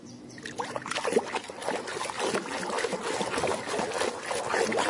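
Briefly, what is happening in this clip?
A hand swishing and splashing a plastic toy animal around in a tub of muddy, sudsy water. It starts quietly.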